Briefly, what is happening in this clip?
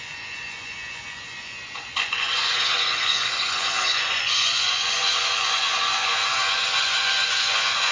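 Dremel 4000 rotary tool running at medium speed with a porting bit, grinding and cleaning up the ports of a Chinese 80cc two-stroke bicycle engine's cylinder: a steady high whine.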